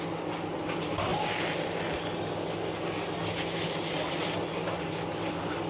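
Steady low mechanical hum and rumble of background machinery, with one sharp knock about a second in.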